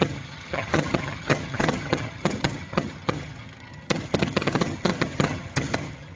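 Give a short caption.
Fireworks display finale.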